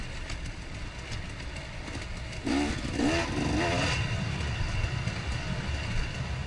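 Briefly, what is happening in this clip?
2014 KTM 250 XC-W two-stroke dirt bike engine, heard from on the bike, revving up and down repeatedly as the rider works the throttle.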